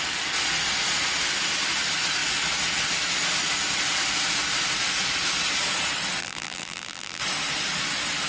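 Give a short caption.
Vertical log band sawmill with a 22 kW main motor running: a steady, loud, high hiss of blade and machinery.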